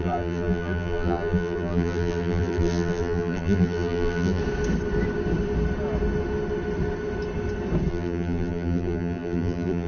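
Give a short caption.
Jet airliner cabin noise while taxiing after landing: the engines' steady hum over a constant low rumble, heard from inside the cabin.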